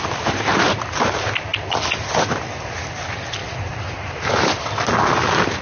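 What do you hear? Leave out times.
Footsteps in shallow snow.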